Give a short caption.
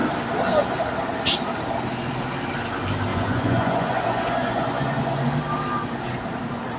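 Road traffic passing close by: vehicles driving past.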